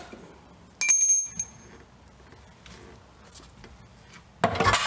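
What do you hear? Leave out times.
Metal parts and tools clinking and clattering at the rear axle mount as a brake line clip is worked loose.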